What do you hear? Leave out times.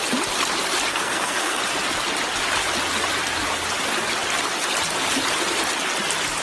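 Steady rush of flowing river water.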